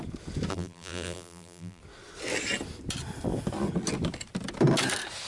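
Irregular knocks, rubs and scrapes as a landing net holding a freshly caught redfish is brought aboard and handled on a fibreglass skiff's deck, with a louder thump about four and a half seconds in.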